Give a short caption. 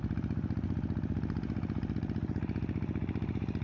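Two-wheel hand tractor's single-cylinder diesel engine running steadily under load as it drags a levelling board through paddy mud.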